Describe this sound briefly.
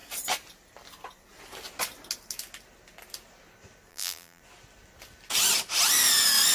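Cordless drill running into a fiber-cement siding trim board: a short burst.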